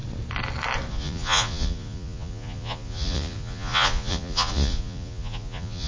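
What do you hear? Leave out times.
Small steel bolts clinking, tapping and scraping in irregular short clicks as they are picked up and handled one by one, over a steady low hum.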